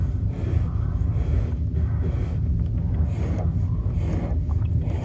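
Black felt-tip marker drawing quick straight strokes on paper: a series of short, faint scratchy swipes about one a second as the cat's whisker lines go down.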